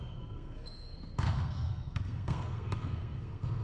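Volleyball play on a hardwood gym court: several sharp hits of the ball, the loudest about one and a half seconds in, with short high sneaker squeaks on the floor and a steady low rumble underneath.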